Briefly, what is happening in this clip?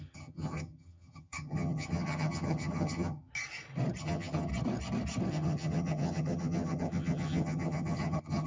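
Steel hand file sharpening a Lumag HC10 woodchipper blade clamped in a bench vise: rapid, steady rasping strokes of metal on metal.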